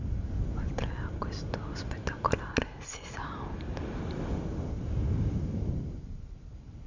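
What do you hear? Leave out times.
Close-up whispering into a microphone with a furry windscreen, over a low rumbling hush of hands moving against and around the fluffy mic cover.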